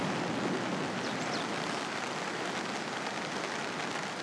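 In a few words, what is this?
rain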